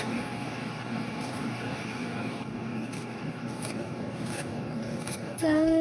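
Chef's knife cutting puffed fish maw on a wooden cutting board, a series of light chops over a steady hum. Near the end comes a loud, brief pitched sound whose pitch slides down as it stops.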